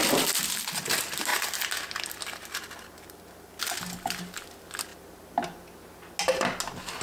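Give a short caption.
Kitchen handling clicks.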